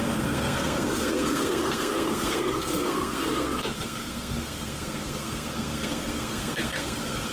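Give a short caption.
Stir-frying in a wok over a restaurant wok burner: steady burner roar and food sizzling, with the metal ladle scraping and knocking against the wok a few times.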